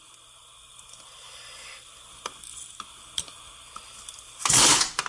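Hand-handling noise of an electric starter motor being fitted to a Sea-Doo engine case: a few light clicks of metal parts, then a louder half-second scrape about five seconds in, with more small clicks near the end.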